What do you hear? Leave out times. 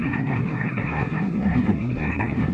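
A dense chorus of many frogs croaking at once, steady and unbroken.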